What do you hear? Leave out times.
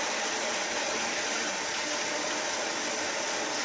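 CNC automatic lathe running steadily: a continuous mechanical whir and hiss from the spinning spindle and chuck, with cutting oil streaming over the work.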